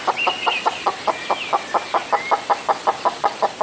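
Chickens clucking softly in a fast, even series, about seven or eight clucks a second, with a faint thin high call drawn out above them now and then, as the hens settle to roost in a tree for the night.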